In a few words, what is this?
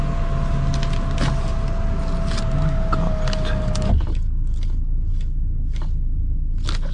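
sunroof motor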